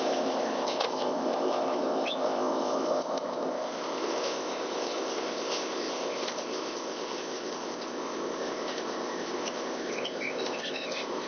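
Steady, loud running noise of workshop machinery, with a few faint metallic clicks and taps over it.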